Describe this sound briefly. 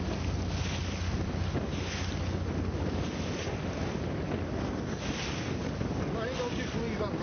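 Strong wind buffeting the microphone over the rush of choppy sea waves.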